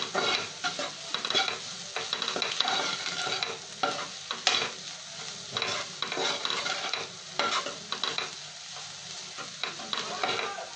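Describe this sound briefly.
A metal spoon scraping and stirring onion masala in a non-stick kadhai, with the onions sizzling as they sauté. The scraping comes in quick, irregular strokes.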